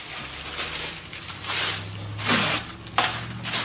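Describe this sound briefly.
A small plastic dustpan scraping and scooping dirty wood-shaving bedding off a cage floor: a run of separate rustling scrapes.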